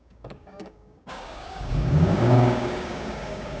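2018 Jaguar F-Type's 3.0-litre supercharged V6 being started: a couple of faint clicks, then the engine cranks, catches and flares in a loud rev before settling to a steady idle.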